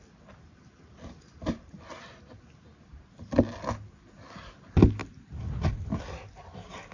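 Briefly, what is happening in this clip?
Irregular knocks, thunks and clinks of food preparation and cooking utensils being handled.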